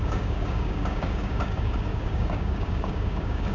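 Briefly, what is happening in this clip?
Diesel freight train running past.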